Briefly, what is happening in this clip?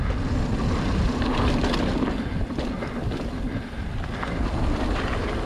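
Wind rushing over the handlebar camera's microphone and knobby mountain bike tyres rolling on a dirt trail, with the bike rattling and knocking irregularly over bumps.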